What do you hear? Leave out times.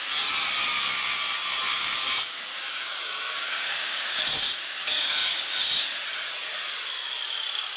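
Handheld corded angle grinder cutting a wooden board. Its motor whine wavers and dips as the disc bites into the wood.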